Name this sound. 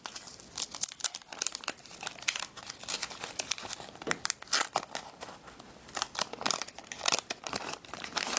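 paper wrapper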